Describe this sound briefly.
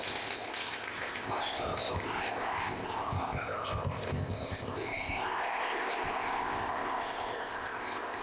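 Live game sound of high school basketball in a gym: a basketball dribbled on the hardwood floor, shoes squeaking, and crowd and player voices echoing in the hall.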